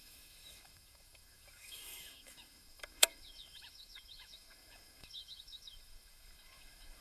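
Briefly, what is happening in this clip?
Small birds chirping.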